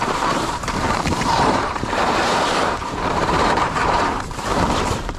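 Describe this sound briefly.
Skis scraping and carving over packed snow on a downhill run, with wind rushing on the microphone.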